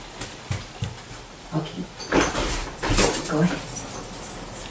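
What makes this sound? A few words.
dog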